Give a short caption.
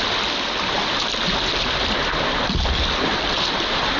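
Fast, high river water rushing and churning around a whitewater kayak, heard from the boat, with wind buffeting the microphone. A few low thumps stand out.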